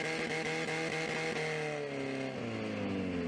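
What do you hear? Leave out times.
Portable fire-pump engine running at high revs under load as it drives water to the hoses.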